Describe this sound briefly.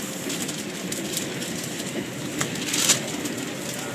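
Metro train heard from inside the car, pulling away.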